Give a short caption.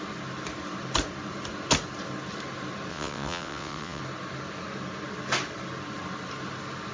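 Steady hum of commercial kitchen equipment, with a few sharp knocks from work at the counter.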